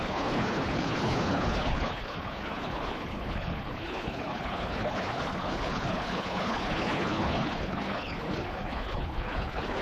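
Baltic Sea surf washing onto a sandy beach in a steady rush, with wind buffeting the microphone.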